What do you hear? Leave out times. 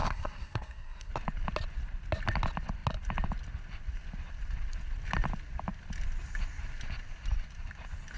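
Mountain bike ridden fast over a dirt and gravel singletrack: tyres rolling on the trail and frequent sharp rattles and knocks as the bike jolts over bumps, over a steady low rumble.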